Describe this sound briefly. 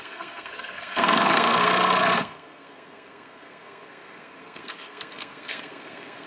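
Cordless drill driving a screw into the wooden porch railing: the motor runs at low speed.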